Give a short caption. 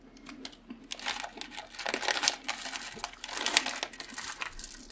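Plastic candy wrappers crinkling and tearing as they are handled and opened by hand.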